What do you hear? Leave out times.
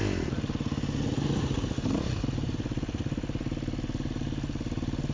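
Dirt bike engine under way on a trail, heard from the rider's own bike, its pitch rising and falling as the throttle opens and closes.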